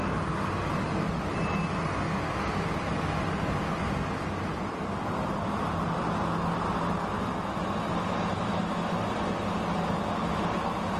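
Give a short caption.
Boeing 737-700's CFM56 jet engines running at idle as the airliner is pushed back and taxis off.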